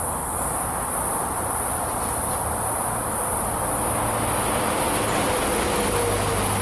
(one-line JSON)
{"title": "中山高速公路, Hukou Township - Insects and traffic sound", "date": "2017-08-12 17:13:00", "description": "Insects, Traffic sound, Next to the highway, Zoom H2n MS+XY", "latitude": "24.88", "longitude": "121.06", "altitude": "127", "timezone": "Asia/Taipei"}